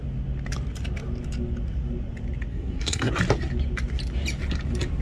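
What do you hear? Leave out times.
Irregular small clicks, taps and scrapes of tweezers and fingers handling the plastic shell and small parts of an opened DJI Mini 2 drone, with a few louder scrapes scattered through, over a faint low hum.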